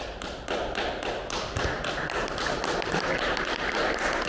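Scattered applause from a small audience: many separate, irregular hand claps over a haze of noise, beginning just after the start.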